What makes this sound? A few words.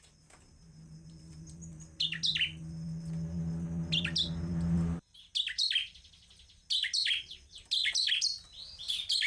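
prinia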